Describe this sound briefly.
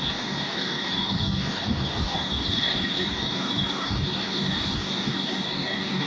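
Band sawmill running: a steady hum from the belt-driven electric drive under a continuous high squeal.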